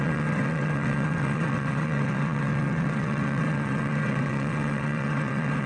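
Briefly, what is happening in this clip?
Cub Cadet zero-turn riding mower's engine running steadily at a constant pitch.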